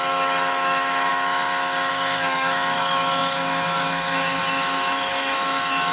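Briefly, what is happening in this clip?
A CNC router's spindle whining steadily as it mills wood, with chip extraction running.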